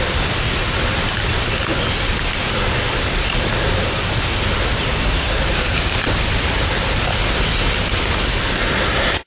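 Small carving knife shaving a wooden spoon blank: quiet scraping strokes with a few sharp, scattered clicks as the blade bites and pops off chips.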